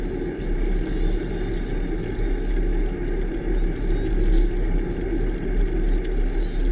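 Bicycle riding noise at speed: steady wind buffeting on the bike-mounted microphone mixed with the tyres rumbling over a rough highway shoulder, with faint ticks on top.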